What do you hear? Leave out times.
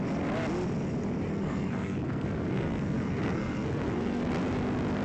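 Several motocross dirt bikes revving and passing at close range, their engine notes rising and falling as they ride by. Loud throughout.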